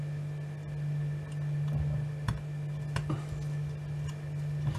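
Small metal tools tapping and clicking against a brass clock movement, a few scattered light clicks in the second half, as a screw is fitted into the plates. A steady low hum runs underneath.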